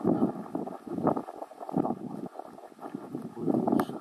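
Footsteps crunching in snow, two people walking at an uneven pace.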